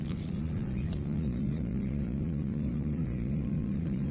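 An engine or motor running steadily, a low even hum that does not change, with a few faint clicks in the first couple of seconds.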